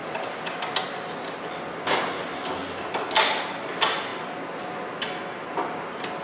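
Irregular sharp metal knocks and clicks as a steel H-frame shop press and a hand truck are handled and strapped together, about half a dozen hits spread out over a steady low background.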